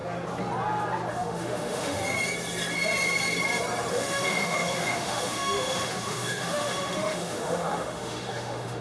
Máquina cortando pé de boi.
Machine cutting ox foot.
Brazil, 27 January 2018